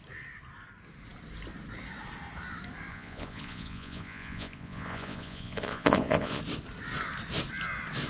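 Crows cawing repeatedly. A few sharp, louder sounds break in about five and a half seconds in and again near the end.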